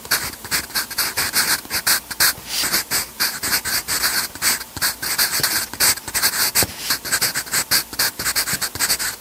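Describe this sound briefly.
Wooden graphite pencil scratching quietly on lined paper while writing Korean handwriting, a dense run of quick short strokes with tiny gaps between them.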